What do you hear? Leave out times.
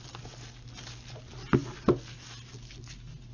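Cardboard trading-card hobby boxes handled on a desk mat: irregular knocks, taps and scrapes as the boxes are picked up, shuffled and set down.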